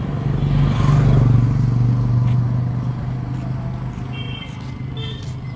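Motor vehicle engine passing close by, its low hum swelling about half a second in and slowly fading. A few short high-pitched beeps sound near the end.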